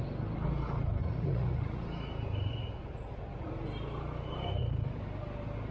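Car driving slowly, heard from inside the cabin: a steady low rumble of engine and road that swells louder a few times.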